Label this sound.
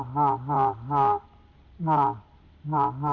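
goose call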